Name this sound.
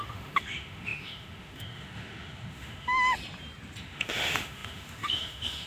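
bird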